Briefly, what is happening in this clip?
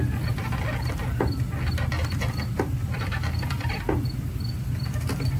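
Knife slicing a seared venison tenderloin on a cutting board: soft sawing strokes.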